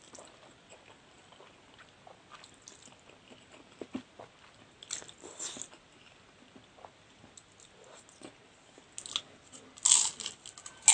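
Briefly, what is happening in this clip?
Close-miked eating: biting, chewing and slurping spicy noodles, with crisp crunches from the fried wontons.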